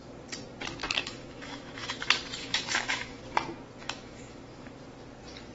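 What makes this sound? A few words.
makeup container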